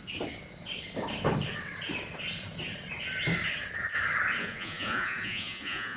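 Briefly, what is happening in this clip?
A steady high drone of insects with birds calling over it again and again. A few short, sharp, high chirps cut in.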